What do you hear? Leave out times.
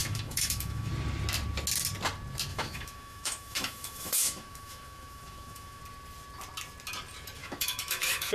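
Hands-on work on a bicycle's rear wheel in a repair stand: scattered clicks and the ratcheting of the rear hub's freewheel.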